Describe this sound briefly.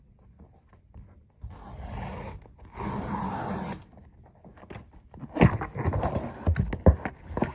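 A cardboard shipping box being opened and unpacked by hand.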